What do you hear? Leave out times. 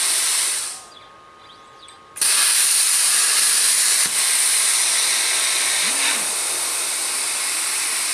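Cut50 pilot-arc plasma cutter cutting thin aluminium sheet, a loud steady hiss of compressed air and arc.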